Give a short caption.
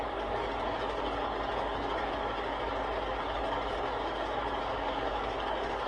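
Small benchtop metal lathe running steadily, its spindle and gear train making an even whir with a light rhythmic rumble underneath.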